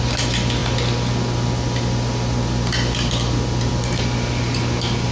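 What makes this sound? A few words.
retaining ring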